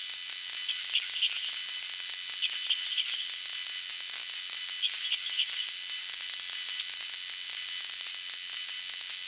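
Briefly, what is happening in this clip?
An AR1 VLF receiver's speaker is turning a cell phone's radio emissions into sound as the phone calls a landline.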